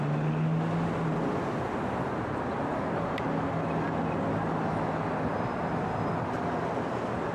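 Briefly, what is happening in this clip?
Bombardier R62A subway train running along the elevated track: a steady rumble of wheels on rails.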